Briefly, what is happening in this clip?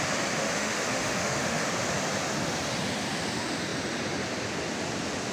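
Waterfall pouring into a pool.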